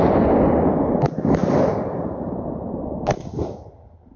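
Shotgun fire at wood ducks: a loud report whose echo rolls through the swamp woods and fades over about three seconds, with further sharp shots about a second and a quarter, a second and a half, and three and a quarter seconds in.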